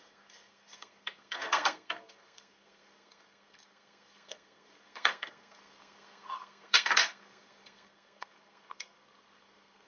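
Clicks and clatter of small metal tools and hardware being handled and set down on a workbench, loudest in two bursts about one and a half and seven seconds in, over a faint steady hum.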